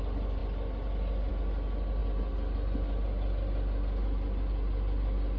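Boat engine running steadily, a loud, even low drone.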